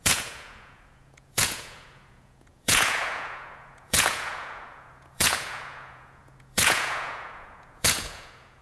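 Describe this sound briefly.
Suppressed 5.7x28mm gunfire through a Dead Air Mask suppressor: about eighteen single semi-automatic shots, each a sharp crack with a short ringing decay.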